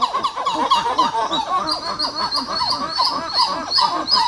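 Dusky titi monkeys calling in a fast run of repeated, arching notes that overlap one another, several a second. Higher, sharper notes join in about one and a half seconds in.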